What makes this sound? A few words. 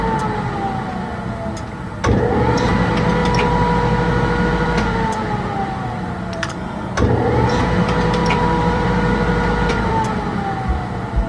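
inducer motor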